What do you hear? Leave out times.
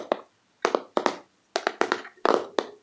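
Fingers tapping quickly on a cardboard card box, in rapid runs of crisp taps with short pauses between runs.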